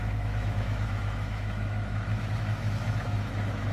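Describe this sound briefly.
Kubota 1.1-litre three-cylinder diesel of a Stag TL425 stand-on tracked loader running under operation.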